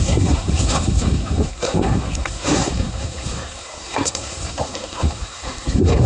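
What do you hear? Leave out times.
Several Dalmatians milling and scuffling about on rough grass, with irregular thuds and rustles of paws and bodies.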